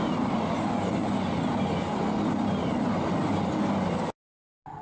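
Express passenger train running past a platform at speed: a steady rush of wheels on rail with a low rumble underneath. The sound cuts off abruptly about four seconds in.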